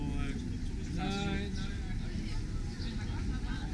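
Street ambience: a steady low rumble of road traffic, with two brief snatches of nearby voices, the louder one about a second in.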